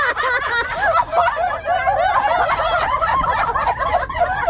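Several people laughing and giggling together, their voices overlapping.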